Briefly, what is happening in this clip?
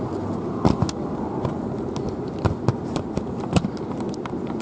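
Steady low background noise with a few scattered light clicks and knocks.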